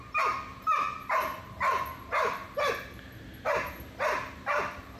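Doberman puppy barking repeatedly at a white-tailed deer across the fence, sharp barks at about two a second that drop in pitch, with a short break a little past halfway.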